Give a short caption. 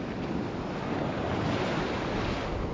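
Shallow beach surf washing in and breaking continuously, with wind buffeting the microphone.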